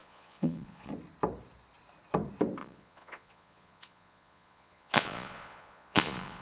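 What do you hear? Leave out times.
Pneumatic nail gun driving nails through rough-sawn wooden siding boards: about eight sharp single shots, several in quick pairs, with lighter knocks between them as boards are fitted.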